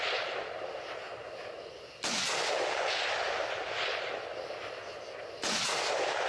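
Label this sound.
rifle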